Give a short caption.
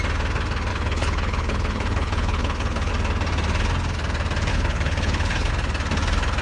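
Ford 3600 tractor's three-cylinder diesel engine running steadily.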